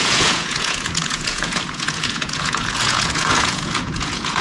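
Clear plastic wrapping rustling and crinkling as it is pulled off a new bucket seat, with two sharp clicks near the end.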